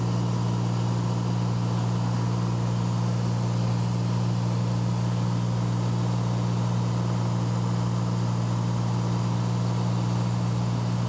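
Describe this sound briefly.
Light aircraft's piston engine and propeller droning at a steady low pitch in cruise flight, heard from inside the cabin.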